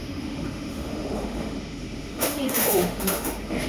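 Kitchen cutlery drawer pulled open about halfway through, with a quick rattle and clatter of cutlery as a teaspoon is taken out. Before it there is only quiet room tone.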